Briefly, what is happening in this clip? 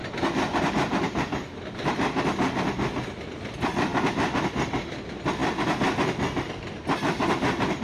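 Freight cars of a mixed freight train, tank cars and covered hoppers, rolling past.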